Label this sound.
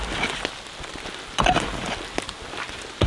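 pickaxe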